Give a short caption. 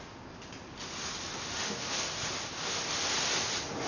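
Household items being taken out of a paper shopping bag and set down on a sheet of paper on a hard floor.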